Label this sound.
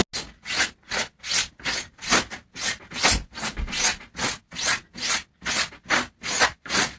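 puffer jacket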